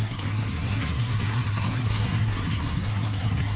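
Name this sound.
car engine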